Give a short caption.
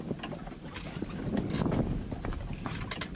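Wind buffeting the microphone and water slapping against the hull of a drifting fishing boat, rising and falling in uneven surges.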